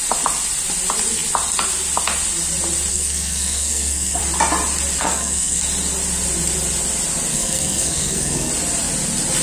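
Potato matchsticks, onion and green chilli frying in oil in a non-stick kadai, a steady soft sizzle, with a few light clicks of the wooden spatula and utensils against the pan in the first couple of seconds and again around the middle.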